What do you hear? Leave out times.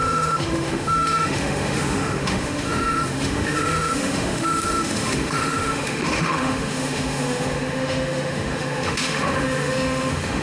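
Crawler dozer's diesel engine running.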